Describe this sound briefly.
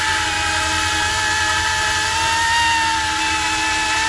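Small electric RC scale Coast Guard Jayhawk helicopter (F09-S) spooling up and flying.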